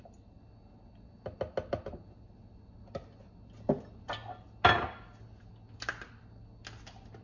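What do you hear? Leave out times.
Cartons and a plastic gallon milk jug being handled on a kitchen countertop.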